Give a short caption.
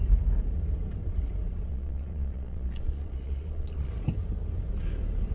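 Steady low rumble of a Hyundai Starex camper van's engine and tyres, heard from inside the cab as it drives slowly along a road.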